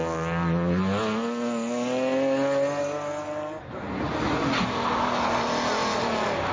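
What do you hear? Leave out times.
Hillclimb race cars at full throttle, one pass after another, their engines revving up and dropping through gear changes, with tyre squeal.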